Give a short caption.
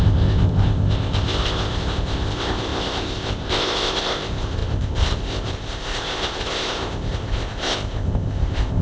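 Steady rushing noise inside a moving car's cabin in a heavy downpour: rain beating on the windshield and tyres on the wet road, over a low road drone.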